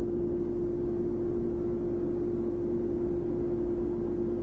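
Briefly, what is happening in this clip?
Steady cabin drone of a jet airliner in flight, heard from inside the cabin, with a low hum held at one pitch.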